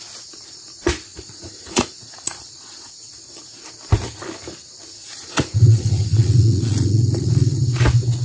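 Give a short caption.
Insects chirring steadily at a high pitch.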